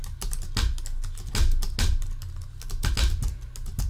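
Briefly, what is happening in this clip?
Typing on a computer keyboard.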